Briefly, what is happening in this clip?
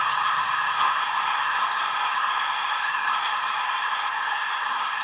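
Flatbed tow truck's winch running with a steady high whine as it pulls a car up the bed.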